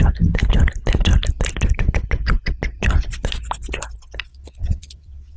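Dry mouth sounds very close to a microphone: a rapid run of tongue clicks and lip smacks, many to the second, thinning out after about four seconds.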